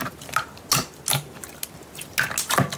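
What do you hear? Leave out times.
Slime being squished and pressed by hand, giving quick sticky clicks and pops.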